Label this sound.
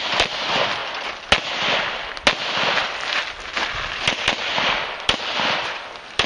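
pistol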